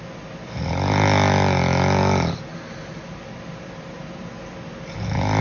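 A sleeping girl snoring: two long, low-pitched snores, each lasting nearly two seconds, about four seconds apart. The second is still going at the end.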